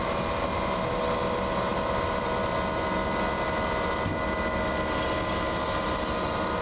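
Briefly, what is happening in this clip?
Helicopter turbine engine and rotor running, heard inside the cabin with the aircraft still parked on the ground.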